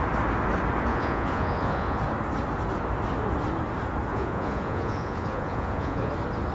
Contención Island Day 27 outer west - Walking to the sounds of Contención Island Day 27 Sunday January 31st
The Drive Westfield Drive Oakfield Road Kenton Road
The lightest of snow falls
dusts the ground
Six runners
six walkers
Mock-Tudor wood
on the ugly houses
closed curtains
England, United Kingdom, 31 January 2021